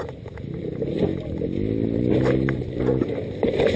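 Light clicks and scrapes as a Honda Tornado dirt bike's gear-shift lever and controls are worked by hand with the engine stopped, with a brief low hum midway and a few sharper clicks near the end.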